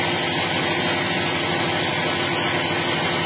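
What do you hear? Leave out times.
Engine-driven generator set running steadily on gas from a biomass gasifier: a continuous, even machine noise that does not change.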